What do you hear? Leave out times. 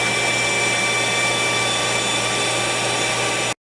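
A steady motor hum.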